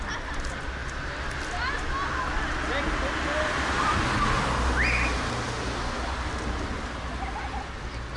leipzig lindenau, sportanlage friesenstraße
sportfest mit kindern in der sportanlage friesenstraße. kinder und sportlehrer, autos, eichenlaub raschelt am mikrophon.